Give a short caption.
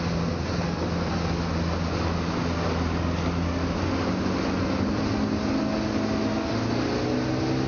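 Motorboat engine running under way, with a steady rush of water and wind.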